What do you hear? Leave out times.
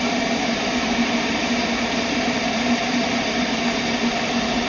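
Double Fairlie steam locomotive standing in steam: a steady, unbroken hiss of escaping steam with a low hum under it.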